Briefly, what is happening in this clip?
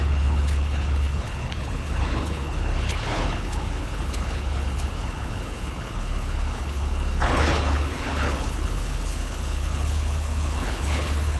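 Loud steady low rumble of outdoor background noise.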